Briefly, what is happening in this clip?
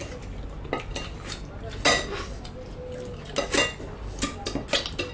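Metal spoons and forks clinking and scraping against ceramic plates and bowls during a meal, in scattered sharp clinks.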